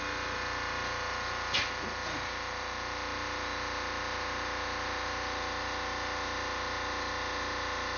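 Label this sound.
air compressor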